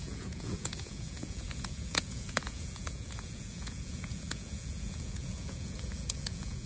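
Wood campfire of brushwood and boards burning, a steady low rush with scattered sharp crackles and pops.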